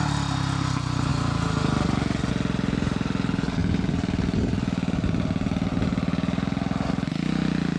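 Small off-road vehicle engine running steadily close by while riding along a dirt trail, with fast, even exhaust pulses. It cuts off suddenly near the end.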